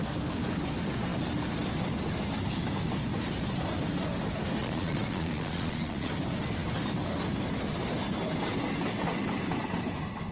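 Indian Railways freight train of open wagons passing close by at speed, a steady noise of wagon wheels running on the rails. The noise drops off near the end as the brake van at the tail goes by.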